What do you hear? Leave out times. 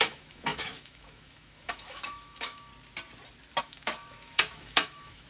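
Metal spatulas clicking, tapping and scraping on a steel flat-top griddle as food is stirred and moved.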